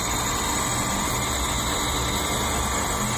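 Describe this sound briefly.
Homemade diode laser engraver running a rotary engraving job: a steady hum with several high whining tones from its stepper motors, including the Nema 17 driving the turntable, and the laser module's cooling fan.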